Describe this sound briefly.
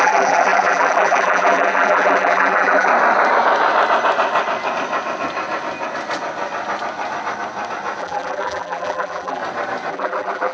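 Wheeltappers DCC sound decoder in a Hornby City of Edinburgh model steam locomotive, playing a fast, even steam exhaust beat through a small speaker in the tender as the model runs.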